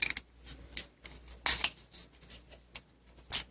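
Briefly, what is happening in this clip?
Small model-car parts clicking and clacking as a scale-model 1965 Mustang is pried apart with a small screwdriver and its pieces are set down on a cutting mat: scattered short clicks.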